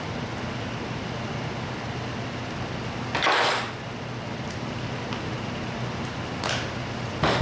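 Small engine parts clattering on a workbench as a Zenoah G270 two-stroke engine is put together by hand: a few short knocks and rattles, the loudest about three and about seven seconds in, over a steady hum.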